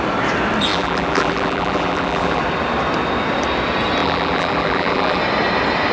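Steady distant engine noise with a faint whine that slowly rises in pitch, and a single click about a second in.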